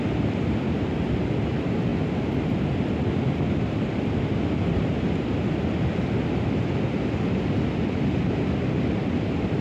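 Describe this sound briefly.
Steady rush of a fast-flowing river running over shallow riffles, an even noise with no breaks.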